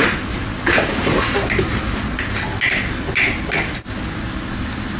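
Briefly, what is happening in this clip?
Metal parts clinking and tapping together during hand assembly.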